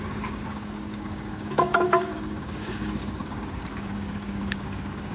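Vehicle engine idling with a steady hum. About one and a half seconds in there is a brief, loud, pitched sound in three quick pulses.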